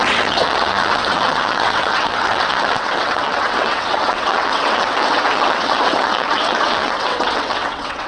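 Theatre audience applauding, a steady spread of clapping that fades out near the end.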